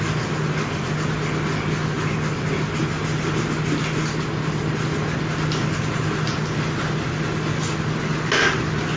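Conté crayon scratching and rubbing against the paper in soft strokes, over a steady low hum. About eight seconds in, a single sharp knock is the loudest sound.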